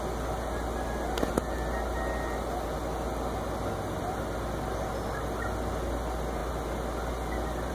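Steady background noise, a low hum under an even hiss, with two faint clicks about one and a half seconds in.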